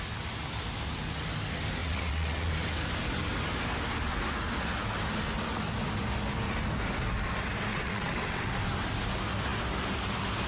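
Steady rushing noise of rain and wind, with wind rumbling on the microphone.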